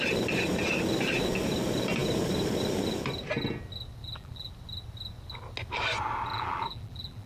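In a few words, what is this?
cricket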